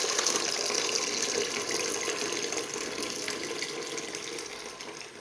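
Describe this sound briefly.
Rice cooking water pouring in a stream from a tilted pressure cooker, drained through the gap of its gasket-less lid into a metal pot.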